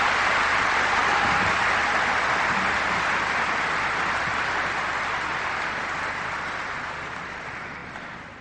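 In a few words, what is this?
audience applause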